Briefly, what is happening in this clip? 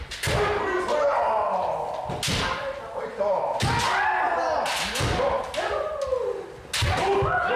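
Kendo sparring: several fencers' drawn-out kiai shouts overlapping, with repeated sharp cracks of bamboo shinai striking armour and thuds of stamping feet on the wooden dojo floor.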